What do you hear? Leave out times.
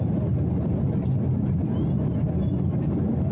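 Steady cabin noise of a jet airliner in cruise flight, heard inside the cabin: an even, low rushing drone of engines and airflow that does not change.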